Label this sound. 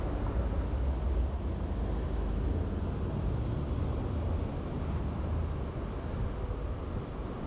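car horn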